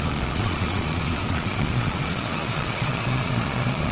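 A vehicle engine running steadily at an even pitch, a low hum that neither rises nor falls.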